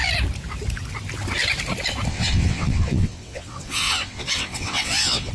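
Mallard ducks and gulls squabbling over food on the water: a string of short, harsh calls about a second apart, with splashing and flapping.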